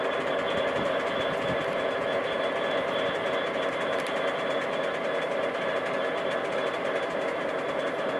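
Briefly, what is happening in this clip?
Class 66 diesel-electric freight locomotive, its EMD two-stroke V12 engine running with a steady whine, hauling a long train of hopper wagons as it approaches over pointwork.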